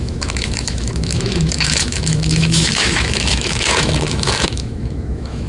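Plastic foil booster-pack wrapper crinkling and being torn open, a crackly rustle with a few sharper crackles, stopping about four and a half seconds in.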